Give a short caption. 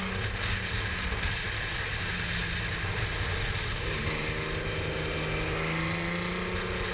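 Formula Yas 3000 single-seater race car engine running under load over a constant loud rush of noise.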